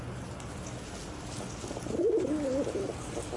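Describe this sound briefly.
Domestic fantail pigeons cooing.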